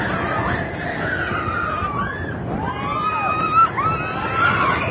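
Mine-train roller coaster rolling fast along its track with a steady rumble, overlaid with high, wavering squeals and a brief louder knock about four seconds in.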